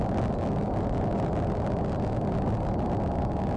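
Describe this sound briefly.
Inside the cabin of a Mercedes-Benz C63 AMG at high speed.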